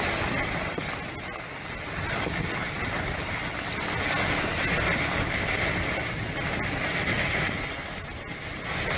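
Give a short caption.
Hurricane-force wind with driving rain blasting the microphone.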